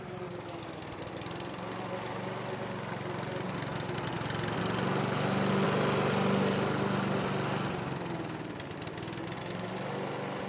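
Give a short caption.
Petrol lawnmower engine running steadily.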